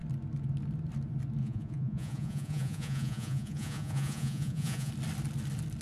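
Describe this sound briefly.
Disposable plastic gloves crinkling and rustling as hands squeeze and roll sticky rice into a ball, over a steady low hum.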